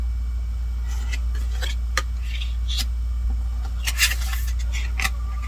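Tarot cards being handled: scattered soft clicks and brief rustles as the cards slide against and tap each other, over a steady low hum.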